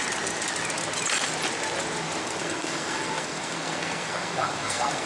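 Outdoor ambience: a steady hiss with a faint low hum, one sharp knock about one and a half seconds in, and a few faint bird chirps near the end.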